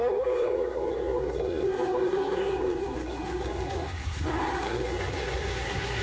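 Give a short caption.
Amtrak GE P42DC diesel locomotive's air horn, blown as a long, drawn-out horn show.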